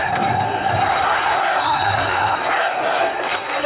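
Live court sound of a handball match in an indoor hall: players shouting across the court, and a few sharp ball impacts in the second half.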